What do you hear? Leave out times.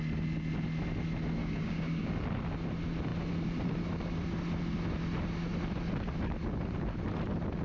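Honda CBR300R's single-cylinder engine running at a steady cruise, its note holding pitch, under loud wind rush on the microphone.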